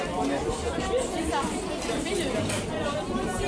Rambouillet, France - Skating rink
the waiting room of a small skating rink. It's completely crowded.